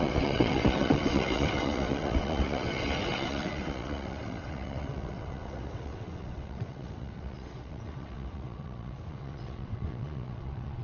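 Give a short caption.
NJ Transit passenger train passing close at speed.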